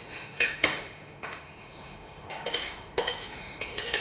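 Metal spoon clinking and scraping against a dish as minced-beef filling is spooned out, with several sharp clinks spread through.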